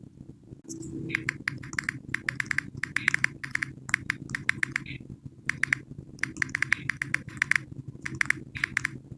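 A smartphone's on-screen keyboard clicking as text is typed, in quick runs of key taps separated by short pauses.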